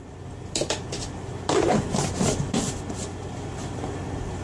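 Kitchen utensils being handled on a countertop: a single light knock about a second in, then a quick cluster of four or five knocks and clacks from a measuring cup and spoon.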